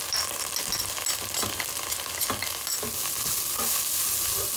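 Fried onions and spices sizzling in oil in a non-stick pan while a wooden spatula stirs them. A metal spoon makes sharp clicking taps over the first three seconds, and after that the sizzle settles into a steadier hiss.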